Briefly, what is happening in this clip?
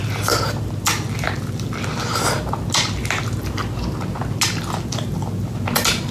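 Close-miked biting and chewing of corn on the cob: short crunchy bites and wet mouth clicks at irregular intervals.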